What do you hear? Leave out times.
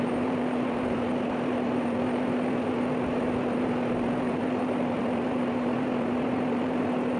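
Steady hum and airy noise of a running motor-driven fan or similar appliance, with one constant low tone.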